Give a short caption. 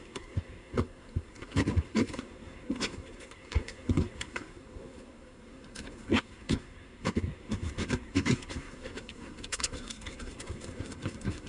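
Scattered clicks, taps and light scraping of hands handling plastic parts while a 775 DC motor is fitted into a 3D-printed router carriage and its screws are tightened with a small screwdriver.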